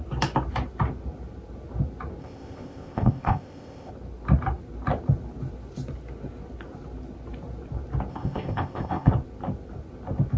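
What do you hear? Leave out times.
Irregular key clicks and taps of typing on a computer keyboard, coming in quick clusters with short gaps between.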